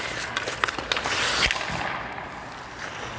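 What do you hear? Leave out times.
Ice skate blades and goalie pads scraping and sliding on rink ice as a hockey goalie pushes across the crease and drops into slides, with several sharp knocks from sticks and pucks.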